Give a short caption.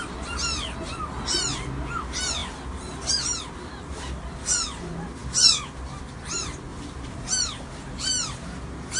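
Young kittens mewing over and over.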